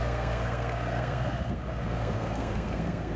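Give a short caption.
Bobcat S250 skid steer loader's turbo diesel engine running.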